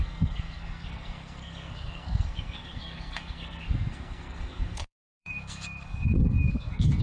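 Wind buffeting the microphone in irregular low thumps, strongest near the end, with small birds chirping in the trees. The sound cuts out for a moment about five seconds in, then a thin, steady high whistle runs for a second or two.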